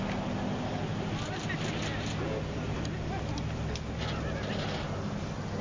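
A steady low hum or rumble, with scattered voices of people in the background.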